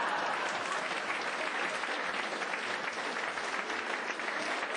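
Audience applauding, a dense, even clapping that holds steady.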